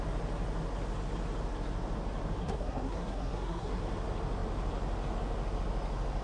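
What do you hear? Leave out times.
Semi-truck diesel engine running at low speed, heard from inside the cab as the tractor-trailer backs slowly.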